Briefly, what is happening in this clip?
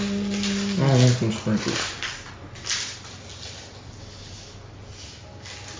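Plastic sprinkle bag crinkling and sprinkles scattering onto a cookie, in short irregular rustles.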